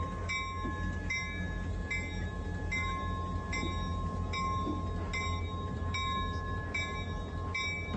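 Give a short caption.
Diesel locomotive rolling slowly past at close range, its engine rumbling.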